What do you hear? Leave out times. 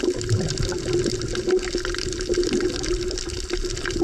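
Underwater sound picked up by a camera held beneath the surface over a coral reef.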